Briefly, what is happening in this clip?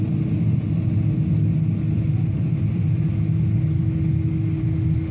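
Jet airliner engines running at taxi power, heard inside the cabin.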